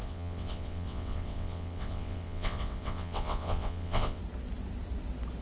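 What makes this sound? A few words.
keyboard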